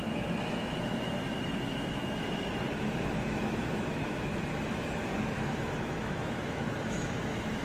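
Kawasaki R211 subway train approaching through the tunnel: a steady rumble of wheels on rail, with a faint high wheel squeal in the first few seconds.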